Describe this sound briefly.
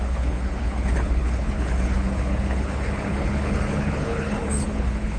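Vehicle driving in city traffic.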